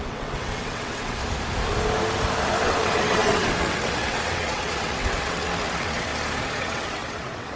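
A car driving past, its engine and tyre noise rising to a peak about three seconds in and fading away.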